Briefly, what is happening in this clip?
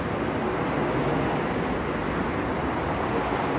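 Steady city street noise: a continuous hum of road traffic going by.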